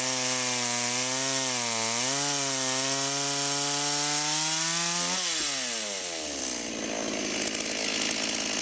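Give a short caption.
Two-stroke chainsaw on a rail-guided chainsaw mill ripping a log lengthwise, running steadily at high revs under load and dipping in pitch a few times as it bogs in the cut.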